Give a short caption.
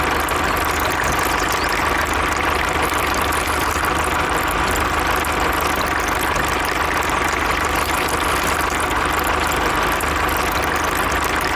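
Tractor engine running steadily.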